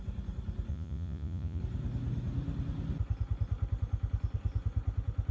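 Small motor-scooter engine idling with a steady low putter of about eight beats a second. A low hum lies over it through the first half.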